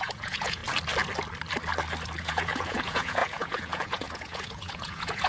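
Water splashing and sloshing in a plastic tub as a hand scrubs plastic toy animals in muddy water: a steady run of small, irregular splashes.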